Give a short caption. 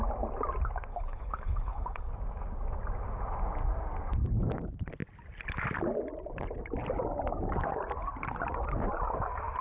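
Seawater sloshing and gurgling around an action camera held at the surface, sounding muffled as the camera rides in and out of the small waves.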